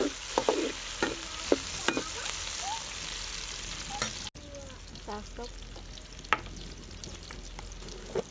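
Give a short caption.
Chopped garlic sizzling in hot oil in a steel wok, with a metal ladle scraping and tapping against the pan as it is stirred.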